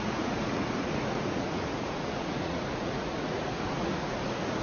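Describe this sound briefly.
Swollen, fast-flowing Regnitz river rushing past the bridges.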